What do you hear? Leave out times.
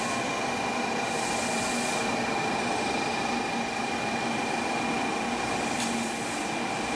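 Shinkansen bullet train moving along the platform: loud, steady running noise with a whine in several steady tones.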